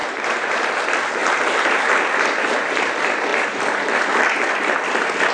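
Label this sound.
applause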